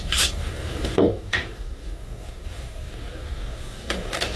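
Paper shop towel rustling as it is handled and rubbed along a greasy metal shaft, with two sharp knocks about a second in, then quieter rubbing.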